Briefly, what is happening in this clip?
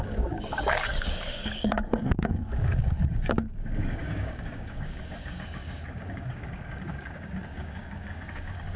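A boat's engine running with a steady low rumble.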